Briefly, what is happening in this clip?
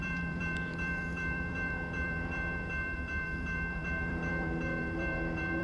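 Railroad grade-crossing bell ringing in quick, evenly spaced strokes, with a steady low hum beneath: the crossing is activated, the signal of an approaching train.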